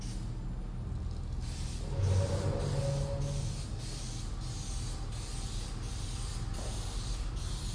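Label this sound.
spray can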